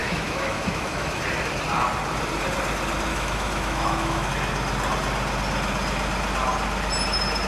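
Class 43 HST diesel power car running as the train pulls away past, a steady low rumble throughout.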